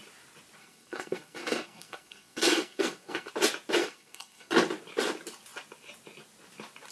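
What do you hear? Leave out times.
Close-up chewing and crunching of food, a run of short irregular crunches and mouth clicks.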